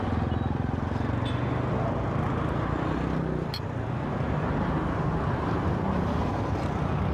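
Street traffic: cars and motorcycles passing on a busy road, their engines and tyres making a steady hum, with one short sharp click about three and a half seconds in.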